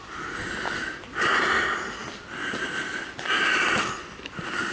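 Heavy breathing close to the microphone from a person out of breath after climbing a steep hill: breathy puffs about once a second, the strongest breaths out about two seconds apart.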